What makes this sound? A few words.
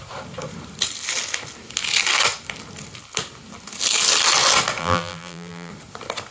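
binder pages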